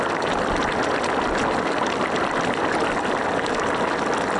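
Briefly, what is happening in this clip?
Thick fish curry boiling hard in a large pot, a dense, steady bubbling.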